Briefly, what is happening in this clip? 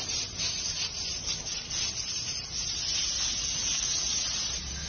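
Garden hose spraying a fan of water over a cow's back: a steady hiss of spraying water.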